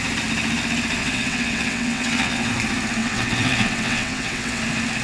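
Chache computerized pattern sewing machine stitching steadily, a continuous motor hum with the needle's even mechanical chatter as the clamped template is driven under the needle.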